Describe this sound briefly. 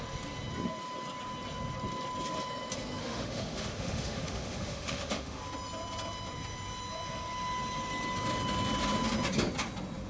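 Tatra T3A tram running past over worn track, its wheels clattering and knocking on the rails. A steady high whine comes and goes, and the sound grows loudest as the car goes by.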